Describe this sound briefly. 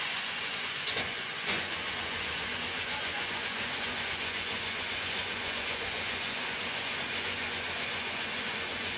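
Cattlekit silage round baler and film wrapper, driven by an electric motor, running steadily as it wraps a round bale in film.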